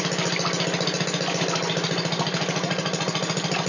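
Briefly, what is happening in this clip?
Two-stroke gasoline engine of an old Maytag wringer washer running at a steady speed, a rapid even putter, while it drives the wringer rollers as a sock and a rag are fed through.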